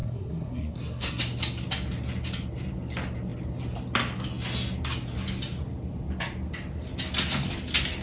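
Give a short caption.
A cat playing on a hardwood floor: irregular light scratches, rustles and clicks as it paws and scrabbles at a small object, over a steady low hum.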